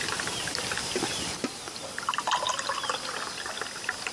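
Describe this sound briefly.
Thick milkshake poured from an aluminium pot into glass tumblers: a faint, irregular splashing trickle.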